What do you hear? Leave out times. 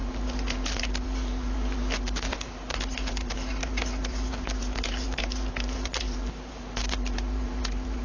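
Corded electric drill with a stepped drill bit running against a seized, rounded-off exhaust header fastener on a motorcycle.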